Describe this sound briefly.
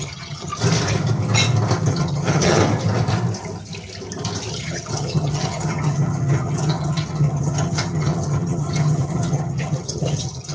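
Tap water running and splashing in a kitchen sink while steel utensils are washed by hand, with a few sharp clinks of metal vessels knocking together.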